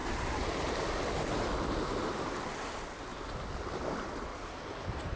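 Surf washing over and between the rocks of a jetty. It swells during the first couple of seconds and then eases off, with wind rumbling on the microphone.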